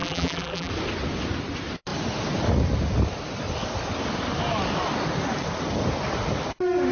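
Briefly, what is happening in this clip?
Storm wind and heavy rain rushing loudly and continuously, with gusts, across a few abruptly cut clips.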